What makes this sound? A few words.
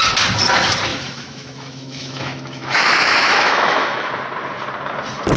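blast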